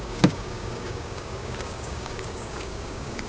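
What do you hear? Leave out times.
Honeybees buzzing around an open hive, a steady hum, broken by several sharp knocks as the hive's inner and outer covers are set back in place.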